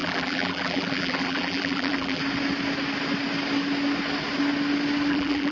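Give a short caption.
BMW K1600 GTL's inline-six engine pulling in sixth gear at autobahn speed under a steady rush of wind and road noise. Its note rises slowly as the bike gathers speed.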